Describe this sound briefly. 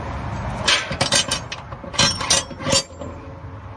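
Steel mower blade hardware (blade, bolt and spacer) clinking and clanking as it is handled.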